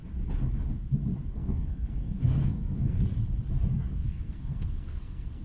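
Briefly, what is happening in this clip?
Inside a moving regional electric passenger train: a steady low running rumble of the wheels on the track.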